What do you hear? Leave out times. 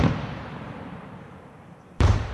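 Aerial firework shells bursting.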